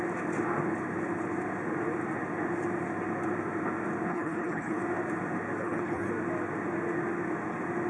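Cabin noise of an Airbus A330 taxiing, heard from inside near the wing: the jet engines running at low taxi power as a steady rush with one steady tone running through it.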